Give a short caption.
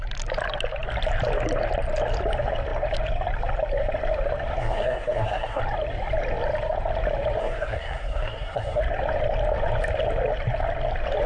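Muffled, continuous churning and bubbling of water from a swimmer's freestyle strokes, heard through a camera held underwater in a pool, with occasional small clicks.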